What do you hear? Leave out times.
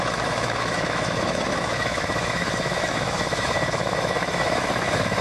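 Mil Mi-8 military transport helicopter flying low and closing in: the steady beat of the main rotor over the running twin turboshaft engines, with a thin, steady high turbine whine.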